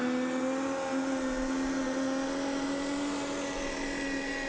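Corded electric lawn scarifier running at full speed, its motor giving a steady whine as it is pushed over artificial turf.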